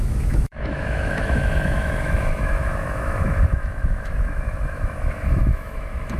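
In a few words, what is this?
wind noise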